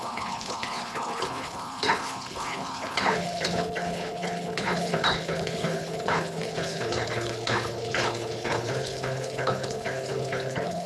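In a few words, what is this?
frying food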